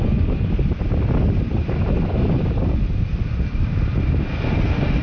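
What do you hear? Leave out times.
Motorcycle riding along with its engine running, heard under a steady rumble of wind noise on the microphone, and a faint steady high whine throughout.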